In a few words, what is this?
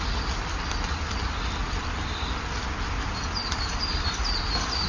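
rain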